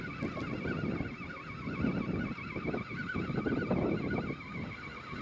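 Fishing reel being wound in to check the rig, its gears giving a steady wavering whine, over a low rumble of wind and water.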